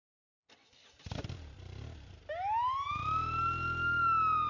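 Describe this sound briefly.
A siren wails over a low engine-like rumble.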